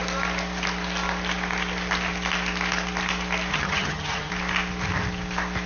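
A quiet pause: a steady low electrical hum under faint, scattered soft ticks and taps and a little distant voice sound.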